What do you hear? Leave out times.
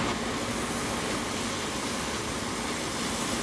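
Orion transit bus engines running as a bus pulls away across wet pavement.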